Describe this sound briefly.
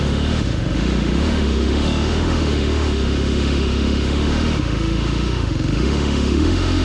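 2009 KTM 530 EXC's single-cylinder four-stroke engine running under load as the dirt bike is ridden.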